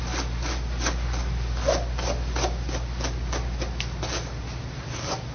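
Bristle brush stroking through a dog's long tail hair, about three quick brushing strokes a second, over a steady low hum.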